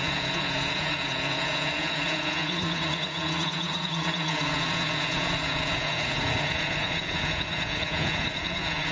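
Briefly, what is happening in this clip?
Quadcopter's electric motors and propellers whirring steadily in flight, heard close up from a camera on the frame, with a rushing of prop wash over it. The pitch wavers a little up and down as the throttle changes.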